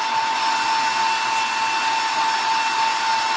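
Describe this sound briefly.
Handheld hot-air dryer running to heat-set fresh airbrush paint. Its motor whine rises as it switches on.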